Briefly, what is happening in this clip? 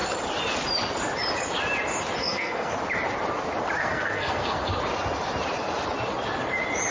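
Several wild songbirds singing, with many short chirps, whistled phrases and quick trills overlapping throughout, over a steady background hiss.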